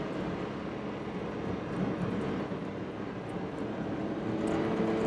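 Steady road and tyre noise inside a car's cabin while driving at a constant pace, with a faint steady hum under it.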